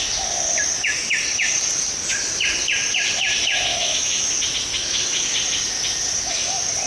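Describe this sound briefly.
Forest insect and bird ambience: a steady high-pitched insect drone.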